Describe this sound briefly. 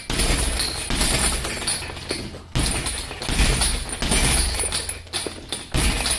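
Boxing gloves striking a heavy punching bag, a jab, hook and body-shot combination thrown again and again. There are four runs of quick blows, each cut off suddenly.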